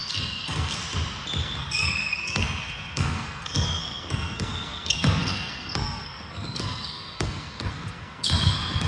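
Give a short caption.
Basketball bouncing and being dribbled on a hardwood gym floor, with many short thuds. Sneakers squeak in short, high chirps as players cut and stop, echoing in a large gym.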